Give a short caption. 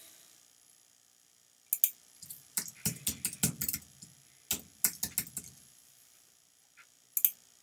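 Computer keyboard typing.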